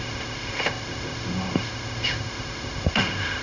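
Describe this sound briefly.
A few scattered sharp plastic clicks and snaps from a BMW E90/E92 kidney grille's retaining tabs as the grille is worked loose from the bumper by hand.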